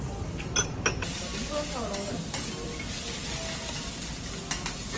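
Fried rice sizzling on a hot teppanyaki griddle as metal spatulas stir and scrape it. A couple of sharp clinks come about a second in, then a steady sizzle.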